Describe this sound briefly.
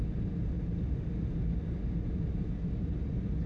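Steady in-flight cockpit noise of a Cessna Citation V: the drone of its twin Pratt & Whitney Canada JT15D turbofans mixed with the rush of air over the airframe, carrying a steady low hum.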